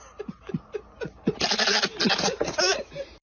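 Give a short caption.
Goat bleating in a run of short, wavering calls.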